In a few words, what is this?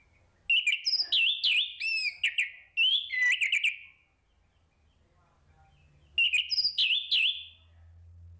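thrush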